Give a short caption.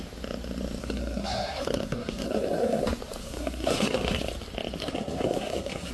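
British Shorthair cat purring steadily.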